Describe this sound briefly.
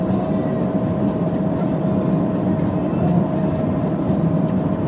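Car running at a steady cruise, heard from inside the cabin: a low engine and tyre rumble with a faint steady whine.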